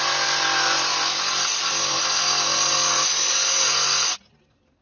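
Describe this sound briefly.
Cordless jigsaw fitted with a Collins Coping Foot running at speed.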